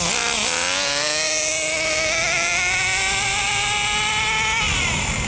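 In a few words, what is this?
nitro RC engine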